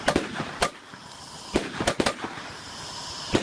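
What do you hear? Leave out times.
Orion 'Black Spider' 36-shot rocket firework battery firing.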